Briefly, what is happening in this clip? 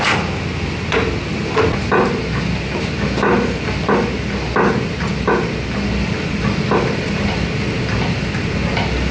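Hose-fed hydraulic crimping tool pressing a connector onto a 300 mm² single-core copper cable conductor. Sharp metallic clicks and clinks come at irregular intervals over a steady low hum.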